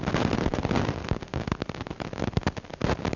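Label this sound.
audio interference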